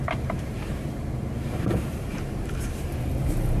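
Low, steady in-car rumble of a car being driven, heard from inside the cabin, with two small sharp clicks, one just after the start and one about two seconds in.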